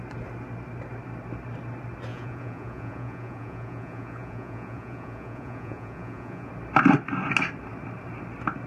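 Steady low hum and hiss. About six and a half seconds in comes a loud burst of rustling and knocking from the angler's body-mounted camera and fishing gear as he swings round. A few sharp clicks come near the end.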